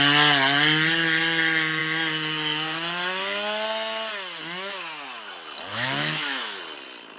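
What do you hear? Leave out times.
Gasoline chainsaw cutting up fallen branches. It is throttled up in about seven sharp bursts, and after each the engine pitch sags and drops back toward idle before the next.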